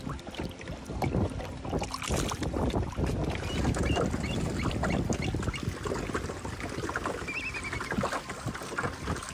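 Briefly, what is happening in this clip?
Water lapping and slapping against the hull of a small drift boat in short, irregular splashes, with some wind on the microphone.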